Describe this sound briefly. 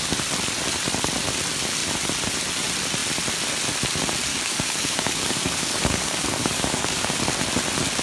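Heavy rain pouring steadily onto stone paving and foliage, a constant dense hiss.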